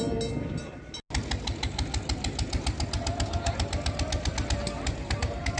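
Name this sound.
engine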